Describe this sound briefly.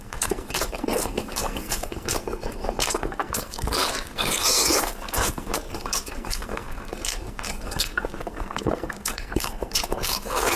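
Close-miked wet eating sounds from a man sucking in and chewing a chili-oil-dipped pork skin roll: thick smacking and slurping clicks throughout, with a few louder slurps.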